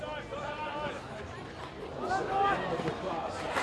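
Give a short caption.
Outdoor voices calling out across a hockey pitch in short, repeated calls over a low background of field ambience.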